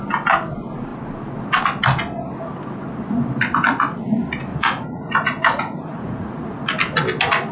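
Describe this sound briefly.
Typing on a computer keyboard: irregular key presses in small bursts.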